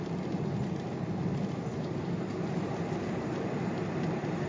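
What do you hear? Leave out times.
Steady low rumble inside a Boeing 747's passenger cabin as the jet taxis on the ground, engine and rolling noise heard through the fuselage, easing slightly in level as it goes.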